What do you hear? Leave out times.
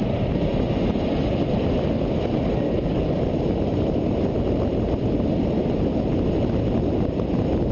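Loud, steady wind and road rush on the microphone of a camera riding on a car that follows a downhill longboarder at speed.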